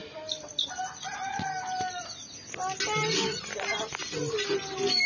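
Rooster crowing, one long drawn-out call starting about half a second in, followed by shorter calls and a few scattered knocks.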